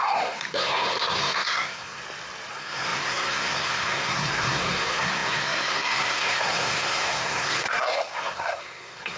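Chickpeas and chicken sizzling in masala in a large metal pot while a metal spoon stirs and scrapes the pot. Louder scrapes come in the first two seconds and again about eight seconds in.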